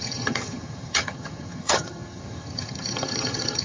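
N scale GE 70-ton model diesel locomotive on a Kato chassis running slowly through a model railway crossover: a faint steady hum with two sharp clicks, about a second in and just before two seconds in.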